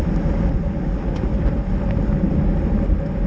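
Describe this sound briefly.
Constant wind rush over the microphone of an action camera on a moving road bike, mixed with the hiss of tyres on a wet road and a steady hum underneath.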